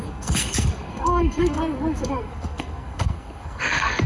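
A football kicked hard right at the start, one sharp knock. Then a few quieter knocks and faint children's voices, with a breathy noise near the end.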